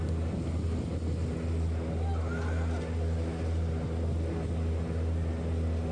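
Diesel engine of a passenger riverboat running steadily: a loud, even, low drone with a slight regular pulse.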